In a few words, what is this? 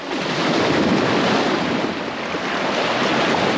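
waves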